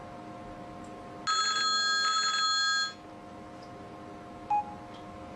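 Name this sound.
phone alert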